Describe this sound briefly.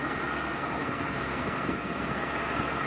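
A fire engine's engine running steadily.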